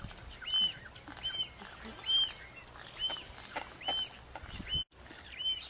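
Swallow-tailed gull calling while mating: a string of short, high notes, each rising and then falling in pitch, about one a second, over a low steady rumble.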